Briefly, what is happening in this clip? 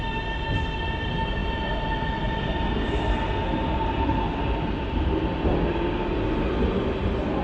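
Shanghai Metro train pulling out of the station: rumbling wheels on the rails with a steady electric motor whine.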